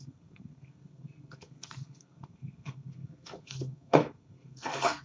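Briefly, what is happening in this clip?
Crinkling plastic and foil packaging as a sealed box of trading cards is unwrapped and its pack taken out.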